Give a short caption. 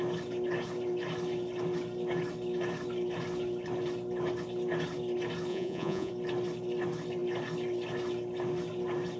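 Hotpoint HTW240ASKWS top-load washer in its final high-speed spin after the rinse: a steady motor hum with one constant tone.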